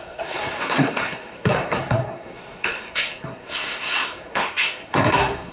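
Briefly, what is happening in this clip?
Steel putty knife and wide spatula scraping and spreading filler over a plastered wall in a series of short, irregular strokes.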